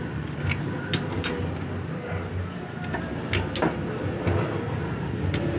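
Scattered light clicks and knocks of hands fitting hoses, connectors and clips onto a scooter's throttle body, the sharpest click about three and a half seconds in, over a low steady hum.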